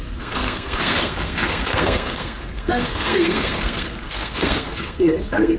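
Clear plastic wrapping on a new mattress rustling and crinkling as it is handled, with a sharp click about two seconds in and brief low voices.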